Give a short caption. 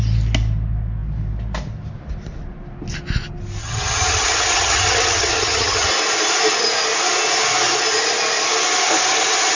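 Compact jobsite table saw ripping a wood board lengthwise. After a few light knocks.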